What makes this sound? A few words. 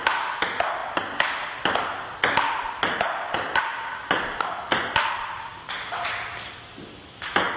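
sound effects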